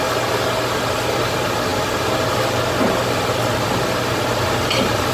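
Fan running steadily: a low hum under an even hiss, with a light tap about five seconds in.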